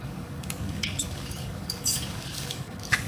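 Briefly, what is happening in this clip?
Scattered light clicks and scrapes of a plastic Tenda router casing being handled and opened, over a steady low hum.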